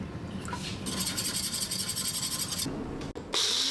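Curd being beaten by hand in a steel bowl: quick, rhythmic scraping strokes. About three and a half seconds in, a small Nutri-blend mixer grinder starts grinding spices and water in a short burst, and its motor pitch begins to fall as it winds down.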